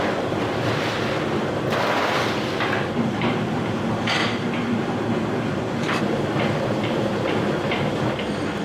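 Steady machine running with repeated light knocks and clatter, about two a second, and a louder rush of noise about two seconds in.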